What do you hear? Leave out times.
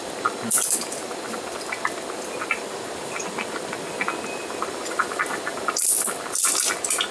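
Light clicks and clinks of tableware and food being handled during a meal.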